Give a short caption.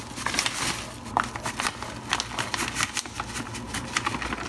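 Brownie mix pouch crinkling and crackling as it is shaken and the dry mix is tipped out into a plastic container.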